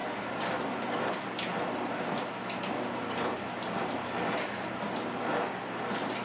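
Steady hiss of rain with a treadmill running underneath, footfalls on the belt thudding at a regular pace about once a second.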